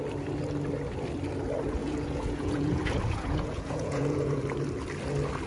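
Aiper Smart cordless robotic pool cleaner running in shallow water: its pump motor gives a steady hum while the water it shoots up splashes and trickles around it.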